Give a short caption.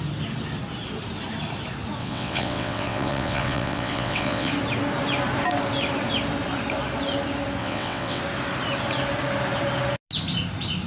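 Kitchen knife cutting vegetables on a wooden chopping board, with scattered sharp taps of the blade hitting the board. Birds chirp in the background.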